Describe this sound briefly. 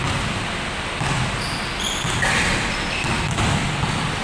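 Basketball bouncing at irregular intervals on a hardwood gym floor, each bounce a sharp thud, with a few short high squeaks between them.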